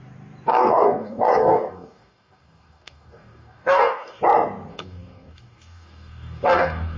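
German shepherd barking in short groups of one or two barks, about every three seconds. There is a sharp click just after the start.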